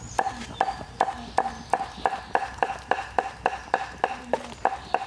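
Steel cleaver chopping rapidly on a round wooden chopping board, about three strokes a second, mincing food. Each stroke is a sharp knock with a short metallic ring from the blade.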